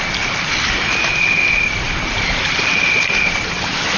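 Outdoor night ambience with a high, steady trilling call that comes and goes in stretches of about a second, over a low, even rumble.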